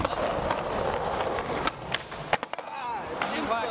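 Skateboard wheels rolling on rough asphalt, then several sharp clacks of the board popping and hitting the ground about two seconds in, after which the rolling stops.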